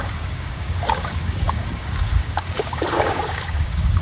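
Shallow pond water sloshing and splashing around a person's legs as she wades to the bank and climbs out, with a few short scattered sounds and a slightly louder splashy patch about three seconds in, over a steady low rumble.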